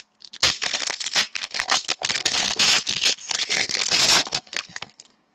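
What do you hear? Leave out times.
A foil trading-card pack wrapper crinkling and tearing as it is ripped open.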